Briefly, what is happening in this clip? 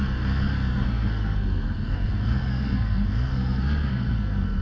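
2008 Polaris Dragon Turbo snowmobile running along the trail, heard from the rider's seat, its engine pitch rising and falling with the throttle.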